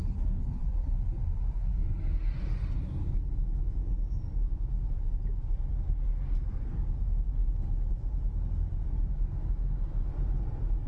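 Steady low rumble of a vehicle travelling along a highway: engine and road noise, with a brief hiss about two seconds in.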